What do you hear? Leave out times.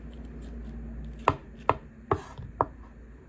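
Chef's knife cutting peppers on a bamboo cutting board: sharp knocks of the blade on the board.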